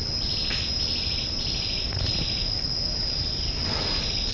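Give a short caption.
Forest insects.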